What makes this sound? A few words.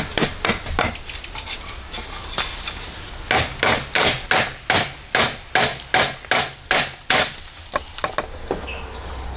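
tool strikes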